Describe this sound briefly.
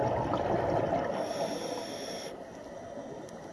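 Scuba regulator exhalations underwater.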